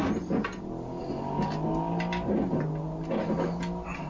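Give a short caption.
Plastic model parts handled on a tabletop: sharp clicks and knocks as a plastic plate is pressed into a friction-fit joint.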